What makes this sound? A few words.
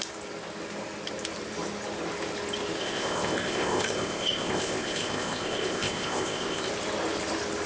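rushing noise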